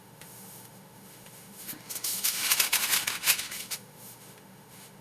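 Colored pencil scratching across tracing paper in a quick flurry of short sketching strokes, lasting about two seconds midway.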